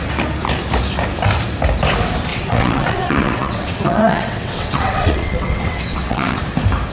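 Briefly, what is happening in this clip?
Footsteps on hard tiles and scattered sharp knocks of a cricket ball bouncing and being hit with a bat.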